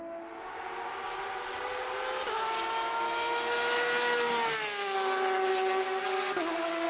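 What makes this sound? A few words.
race car engine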